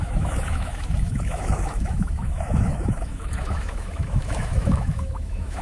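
Shallow water sloshing and swishing around a person's legs as they wade slowly, with small irregular splashes over a steady low rumble.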